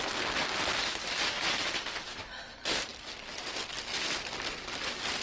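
Plastic mailer bag crinkling and rustling as it is handled, loudest in the first two seconds, with a sharp crackle about three seconds in and softer rustling after.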